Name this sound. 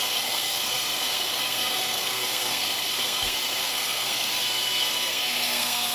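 blender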